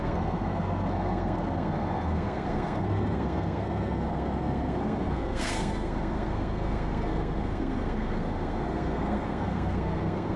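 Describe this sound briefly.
Hino PA-KR234J1 city bus under way, heard from inside: its diesel engine and drivetrain running steadily while the pitch shifts with the gears.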